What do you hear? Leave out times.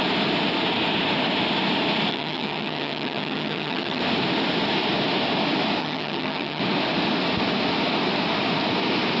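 Steady roar of Sogi Falls, the Sendai River pouring over wide rock ledges and churning through rapids.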